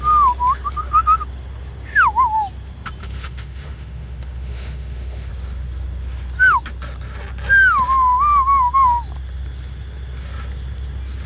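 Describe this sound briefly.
Clear whistling in four short phrases, each sliding down and wavering in pitch.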